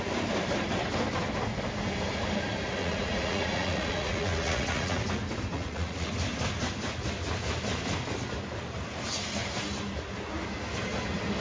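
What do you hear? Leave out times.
Freight train of tank cars and flatcars rolling past at close range: a steady rumble with the wheels clattering over the rails.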